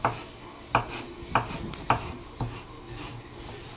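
Kitchen knife chopping a boiled artichoke heart on a wooden cutting board: five sharp knocks of the blade on the wood, about two a second, then a pause near the end.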